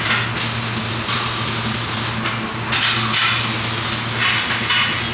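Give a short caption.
Steel seat-bracket frame parts clanking and knocking as they are handled and set on a metal welding table, over a steady low electrical hum.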